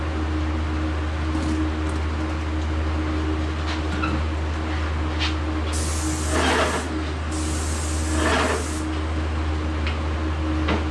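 Airless paint sprayer with a 310 tip spraying BIN shellac primer: two spray hisses of about a second and a half each, starting about five and a half seconds in, with a short gap between them. Under it, the steady drone of exhaust fans, and a few small clicks from handling the gun.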